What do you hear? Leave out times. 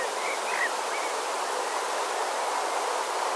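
Rural outdoor ambience: a steady hiss of open-air background noise with small birds chirping now and then.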